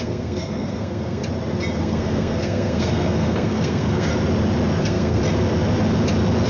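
Train running along the track: a steady rumble with the clack of wheels over rail joints about twice a second, growing slightly louder.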